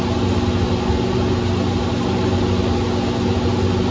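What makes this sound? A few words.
disconnect switch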